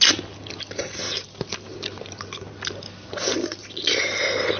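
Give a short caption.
Close-up eating sounds of braised fish: wet chewing, biting and mouth sounds, broken by many sharp clicks.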